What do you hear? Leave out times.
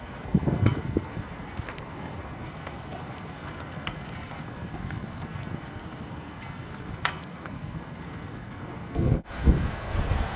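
Wind buffeting a microphone over open water: a steady, uneven rumble with a few brief sharp sounds.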